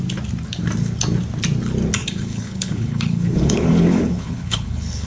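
Close-up chewing and lip-smacking of people eating rice by hand, with a string of sharp wet mouth clicks.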